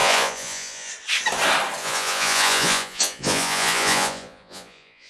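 A White Westinghouse clothes dryer being dragged and swung around across the floor, its cabinet scraping in several pushes, the first and loudest at the start, the rest dying away about four and a half seconds in.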